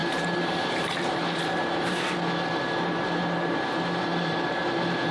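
A steady mechanical hum, a running motor with a low drone, fills the workshop. A few short scraping swishes of wet clay being smoothed by hand over a roof-tile mould come through about a second and one and a half seconds in.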